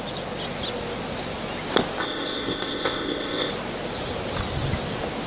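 A single sharp strike about two seconds in: a golf club hitting a bunker shot out of a greenside bunker with little sand in it, played from a downslope.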